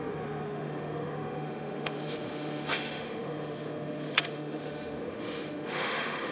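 Electric trolling motor on a bass boat humming steadily at one pitch, cutting in suddenly, with a few sharp clicks (the loudest about four seconds in) and a short rush of noise near the end.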